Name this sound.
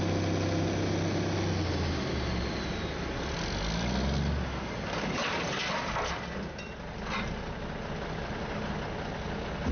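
garbage truck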